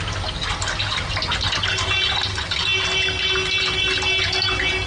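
Water pouring into a cement fish tank as it is refilled, splashing and trickling. A steady high tone joins about two seconds in.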